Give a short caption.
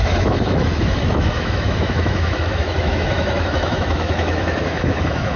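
Metra commuter train passing.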